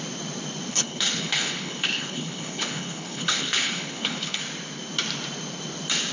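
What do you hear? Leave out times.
Hand ratchet clicking in short, irregular bursts of a few sharp clicks each as the bolts are run down.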